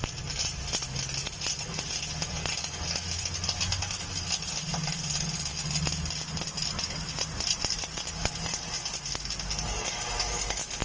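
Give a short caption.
Electric arc welding a steel pipe elbow to a flange: the arc crackles and spits steadily, with a low hum underneath.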